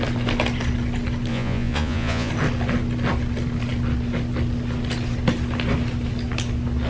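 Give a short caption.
Soft rustling and light clicks as a fabric makeup-brush bag is handled and closed, over a steady low hum.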